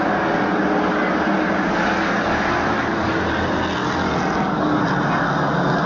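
A pack of street stock race cars with their engines running together, a loud, steady, unbroken sound of many engines.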